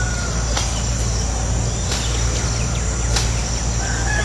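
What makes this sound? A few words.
rooster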